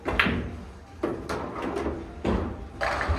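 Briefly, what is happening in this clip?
Pool balls clacking.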